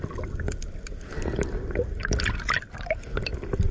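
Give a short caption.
Water gurgling and sloshing around a camera moving underwater, with irregular knocks and clicks scattered throughout.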